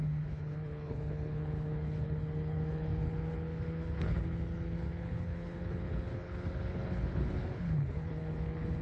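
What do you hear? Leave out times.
Motorcycle engine running under way on a ride.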